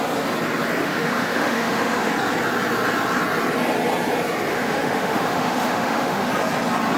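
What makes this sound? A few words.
torch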